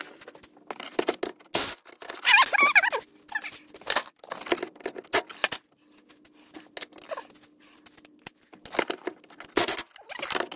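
Close, irregular rustling, scraping and clicking handling noise, with a brief wavering squeak about two seconds in.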